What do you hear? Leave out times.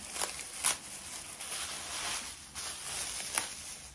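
Rustling and a few sharp clicks from hands handling cosmetic products and their packaging.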